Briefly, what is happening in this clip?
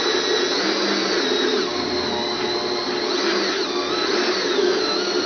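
Electric drill with a hole-saw bit cutting through a car side-mirror housing.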